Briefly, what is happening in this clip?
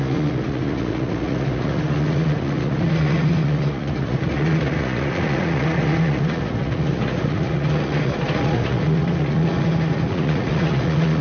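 M62 diesel locomotive's two-stroke V12 engine running steadily under load, heard loud from inside the cab.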